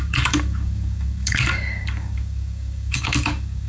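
Computer keyboard typing in three short bursts of keystrokes, with quiet pauses between them.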